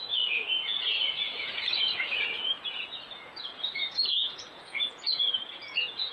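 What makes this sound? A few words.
songbird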